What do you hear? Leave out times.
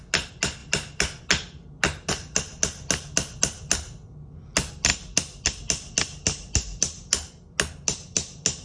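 Small hammer lightly tapping a steel roll-pin punch to drive the bolt catch roll pin out of an AR-15 lower receiver.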